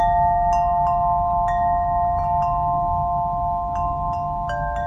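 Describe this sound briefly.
Small bells or chimes ringing in a slow meditative pattern: several long tones overlap and slowly fade.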